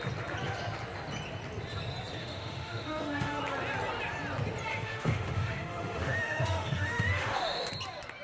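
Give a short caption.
Basketball being bounced and played on a hardwood gym floor, with indistinct players' and spectators' voices echoing through a large hall. Several brief high-pitched squeaks come and go throughout.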